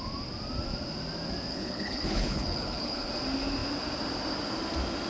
Sound effects > Vehicles
A tram leaving in Tampere, Finland. Recorded with OnePlus Nord 4.
tram, transportation, vehicle